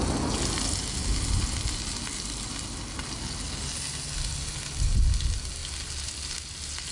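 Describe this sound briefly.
Oily herb mix sizzling on a hot Cobb grill as hands rub it into a whole snapper on the rack: a steady hiss with a couple of dull thumps of handling and a few light ticks.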